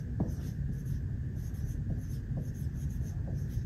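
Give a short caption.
Dry-erase marker writing on a whiteboard: faint, irregular short strokes and taps as words are written out.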